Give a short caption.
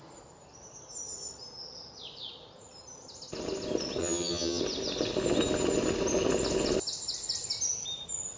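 Small birds chirp and trill steadily in the background.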